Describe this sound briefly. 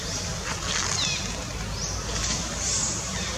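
Outdoor forest ambience: a steady low rumble and hiss with short high chirps of small birds scattered throughout, and a few faint clicks.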